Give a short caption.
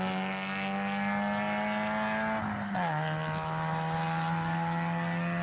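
Rally car engines revving hard and climbing through the gears on a special stage. The engine note rises and drops back at each shift.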